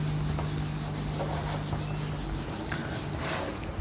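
A whiteboard eraser rubbing across a whiteboard, wiping off marker writing. A steady low hum runs underneath and stops a little past halfway.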